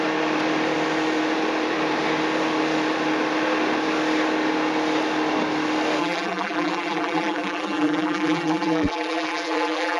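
Motorboat engine running at a steady speed, a constant drone over the rush of water along the hull. A single sharp knock near the end.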